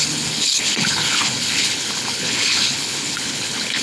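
A few faint clinks and a short scrape of a steel impact socket being set onto a wheel bearing's inner race and handled with gloved hands.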